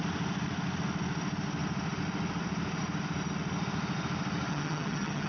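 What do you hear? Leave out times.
Heavy machinery engine running steadily and loudly with an even, unchanging drone.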